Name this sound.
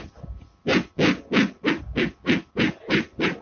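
fabric scratching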